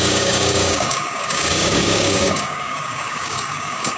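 Sewing machine stitching in two short runs of about a second each, with a brief pause between them.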